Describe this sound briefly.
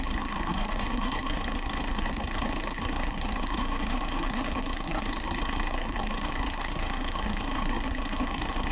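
A 105 hp TDI diesel engine idling steadily, heard up close at the flywheel housing, with a noise that the owner puts down to the flywheel.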